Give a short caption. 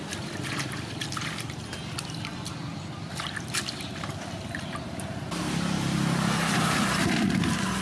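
Water splashing and pouring in an aluminium basin as vegetables are washed by hand.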